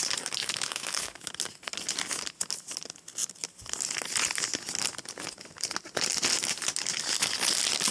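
Clear plastic bag crinkling and crackling as it is handled and opened by hand, growing louder and busier over the last couple of seconds.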